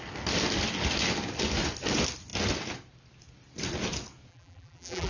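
Jewelry and packaging being handled off-camera: rustling with small clicks and clatters for about two and a half seconds, a pause, then a short burst of rustling and more handling near the end.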